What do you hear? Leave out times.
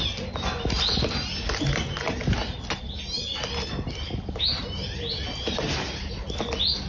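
Canary singing.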